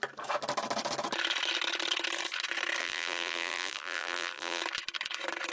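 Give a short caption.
Clicks and clatter of small metal parts being handled.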